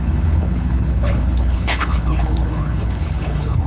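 Steady low outdoor rumble, with a few sharp clicks about a second and two seconds in and faint voices in between.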